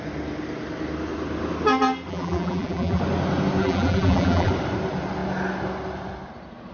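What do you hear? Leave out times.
Unladen log trucks driving past one after another, their diesel engines and tyres swelling and fading with each pass.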